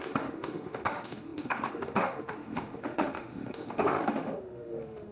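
Two Beyblade Burst spinning tops battling in a plastic stadium: rapid, irregular clacks as the tops hit each other and the stadium wall, with a louder flurry of hits about four seconds in. Near the end a drawn-out call falls in pitch.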